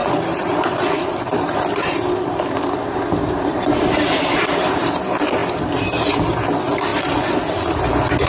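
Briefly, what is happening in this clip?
Steel spoon stirring and scraping black sesame seeds in a metal pan, with frequent clinks of the spoon against the pan.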